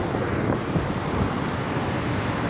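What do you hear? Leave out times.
Steady street traffic noise, a low rumble with no single vehicle standing out.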